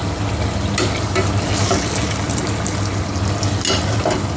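Aloo matar curry sizzling in a stainless steel pot as a black plastic slotted spoon stirs it, with a few sharp knocks of the spoon against the pot, the loudest about four seconds in. A low steady hum runs underneath.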